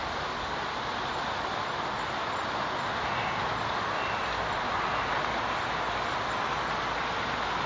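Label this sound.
bird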